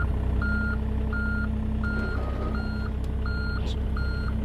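John Deere 35G mini excavator's travel alarm beeping steadily, about three beeps every two seconds, over the steady running of its diesel engine: the alarm that sounds while the tracks are moving as the machine drives off a trailer.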